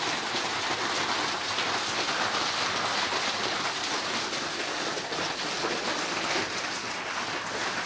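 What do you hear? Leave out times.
Large hail and torrential rain pounding on corrugated roof sheets: a dense, steady clatter of countless small impacts.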